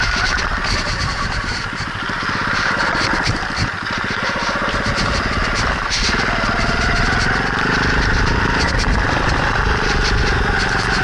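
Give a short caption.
A 125cc single-cylinder pitbike engine running under throttle while being ridden over a rough forest trail. The engine note rises and falls with the throttle, with short knocks and rattles from the bumps.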